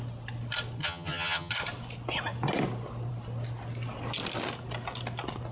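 Scattered light metallic clicks and clinks of hand tools and fittings being worked on a VW 2.0T TSI engine's high-pressure fuel pump, over a steady low hum.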